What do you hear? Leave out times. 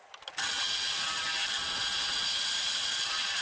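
Benchtop drill press running while drilling through a thin brass plate: a steady sound with a high whine.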